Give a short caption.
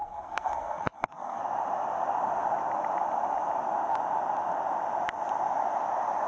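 Surf washing in around the legs and breaking, a steady loud rush of water.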